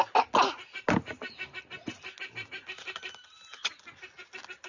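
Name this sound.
chicken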